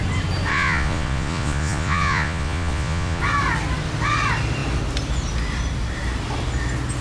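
A crow cawing four times, short harsh caws spread over the first half, over a steady low background hum.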